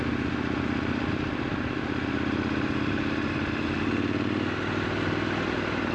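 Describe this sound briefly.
Triumph Scrambler 1200 XC's 1200 cc parallel-twin engine running under way in city traffic, its note rising and falling as the rider opens and closes the throttle.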